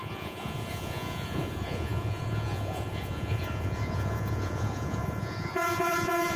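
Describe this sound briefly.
Inside a moving bus, the engine drones steadily under passengers' chatter.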